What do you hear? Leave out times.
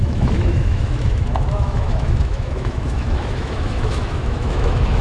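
Steady low wind rumble on the microphone of a moving bicycle, with faint voices of passers-by.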